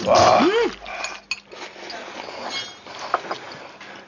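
Noodles being slurped from a fork and bowl, with light clinks of metal forks against bowls.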